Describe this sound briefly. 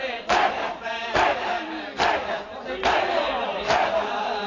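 A crowd of men shouting together over a steady rhythm of sharp slaps: matam, open hands beating bare chests in unison.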